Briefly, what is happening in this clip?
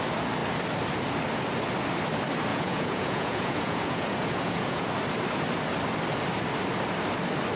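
Forest stream running over rocks and small cascades: a steady, even rush of water.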